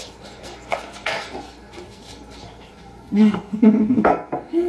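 A small spoon clinking against a porcelain teacup as sugar is spooned in and stirred: a run of light, irregular clinks. Voices and laughter come in about two-thirds of the way through.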